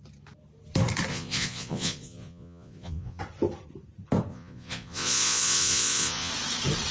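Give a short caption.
Plastic toothbrushes and a toothpaste tube clicking and knocking on a stone countertop.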